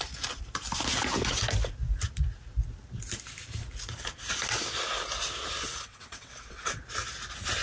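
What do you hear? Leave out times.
Paper stickers being peeled off a sticker-book backing sheet and pressed onto a planner page: faint papery rustles with scattered light ticks and taps.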